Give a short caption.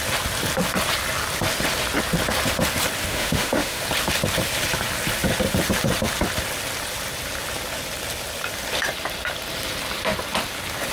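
Sliced sausage and green onion frying in oil in a nonstick pan: a steady sizzle. Sharp clicks and scrapes come throughout as a wooden spatula stirs the food against the pan.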